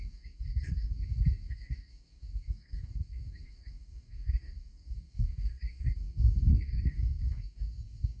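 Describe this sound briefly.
Outdoor nature ambience: a steady high insect drone with short bird chirps scattered through it, and wind gusting on the microphone.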